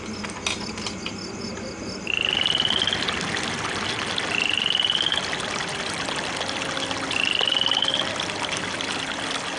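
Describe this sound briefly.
Small plastic and metal model parts clicking and knocking as they are handled and fitted.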